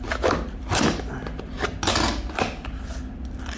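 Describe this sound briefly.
Corrugated cardboard shipping box being cut and torn open by hand: irregular ripping, scraping and crackling noises, several of them sharp and loud, over a low steady hum.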